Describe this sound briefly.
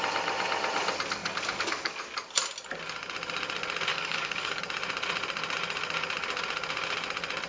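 Metal lathe turning a cast flywheel while the tool cuts a groove for the drive belt. The cutting noise swells and eases over the machine's steady running hum.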